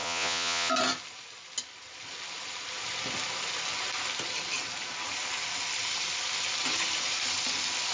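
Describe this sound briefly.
Flat beans with onion and garlic sizzling in oil in a metal karai and being stirred with a steel spatula.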